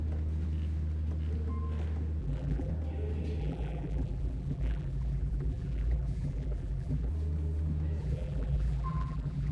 Soundscapes > Indoors
Steps on the Floor and Blips - Biennale Exhibition Venice 2025
The sound of foot steps and some high frequency blips Sound recorded while visiting Biennale Exhibition in Venice in 2025 Audio Recorder: Zoom H1essential
biennale, blip, exhibition, field-recording, floor, granular, low-frequency, museum, step